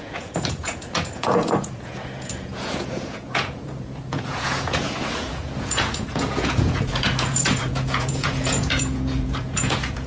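A large dog moving about on a hardwood floor while sniffing through cardboard boxes for a hidden treat: irregular clicking of claws on the boards, a jingling chain collar and rustles of cardboard, busier in the second half.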